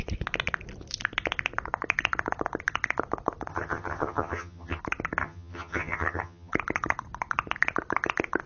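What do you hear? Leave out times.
ASMR mouth sounds very close to a microphone.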